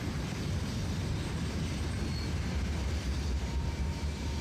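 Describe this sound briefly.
Loaded freight wagons rolling steadily past: wheels on rail joints and a continuous rolling rumble of a long train. At times there is a faint squeal of wheels on the curve.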